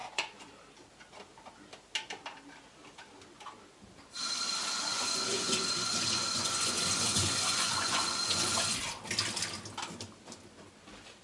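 Kitchen tap running in a steady rush with a faint whistle for about five seconds, starting about halfway through and shutting off abruptly, after a few light clicks and knocks of things being handled.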